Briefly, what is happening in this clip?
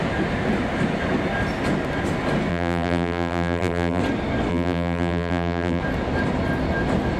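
A string of diesel freight locomotives rolling slowly past, their engines running with a steady low drone and their wheels clicking over the rail joints.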